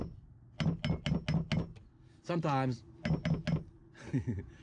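A hatchet hammer tapping the metal housing of an RV's 12-volt fresh-water pump in quick runs of sharp clinking taps, about five a second, with a short break about two and a half seconds in. This is an attempt to jar a pump that gets 12 volts but won't run back into action; the owner is over 90% certain the pump has failed.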